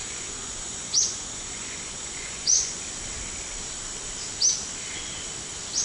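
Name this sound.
bird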